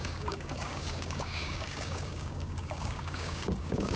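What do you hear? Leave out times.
Wind and water noise around a fishing kayak.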